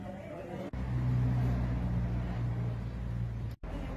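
An engine running steadily with a low hum, starting abruptly about a second in and cutting off suddenly near the end.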